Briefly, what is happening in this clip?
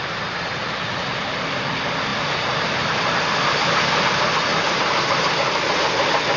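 Clinchfield 676, an articulated steam locomotive, working as it approaches and passes close by, its running noise growing louder.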